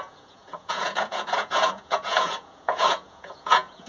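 A marking pencil scratching across a rusty steel plate in short back-and-forth strokes, drawing a line along a steel square: about eight rasping strokes in a row.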